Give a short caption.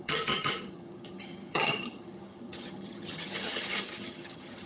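Metal spoon stirring thick liquid soap in a glass measuring cup, clinking against the glass in quick runs of strikes. Later comes a soft crinkling of plastic cling wrap being stretched over the cup.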